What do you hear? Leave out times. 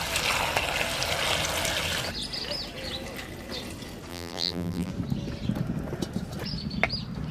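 Chopped bottle gourd pieces tumbling into an aluminium pot.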